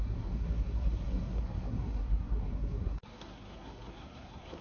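Vehicle engine running with a loud low rumble that cuts off abruptly about three seconds in, leaving a quieter steady hum.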